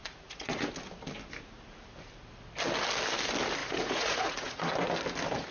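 A few light clicks and clinks of small parts being handled, then from about three seconds in a continuous crinkling and rustling of packaging.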